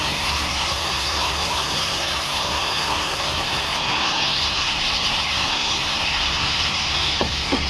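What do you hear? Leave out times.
Band sawmill blade running through a beam of wadang (bayur) wood: a steady high rushing noise over the machine's low hum.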